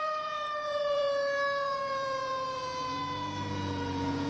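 Fire truck siren winding down slowly and steadily in pitch. From about halfway in, the heavy truck's engine rumble and road noise grow louder as it passes.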